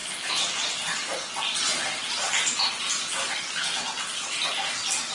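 Running water, a steady hiss with small splashy flickers throughout.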